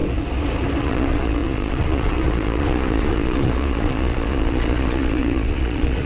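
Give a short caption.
Mountain bike riding at speed: steady wind rushing over the microphone mixed with the rumble and hum of the tyres on paving.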